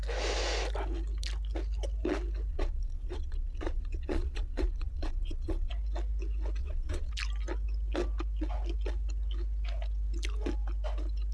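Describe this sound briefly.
Close-miked mouth chewing a handful of rice, salted fish and sambal with raw lalapan greens, with steady small wet clicks and crunches.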